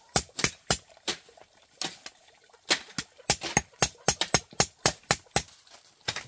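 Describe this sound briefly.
A quiet stretch.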